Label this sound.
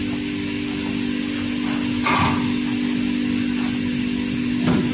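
clatter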